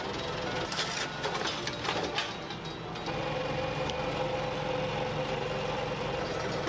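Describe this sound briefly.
Forklift engine running under load while the metal of a scrapped car clanks, crunches and scrapes, with many sharp knocks scattered throughout.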